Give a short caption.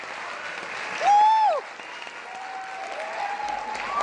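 Audience applauding in a theatre, with high-pitched held cheering shouts over the clapping.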